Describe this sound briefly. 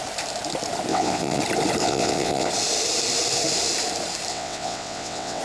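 Scuba regulator breathing heard underwater.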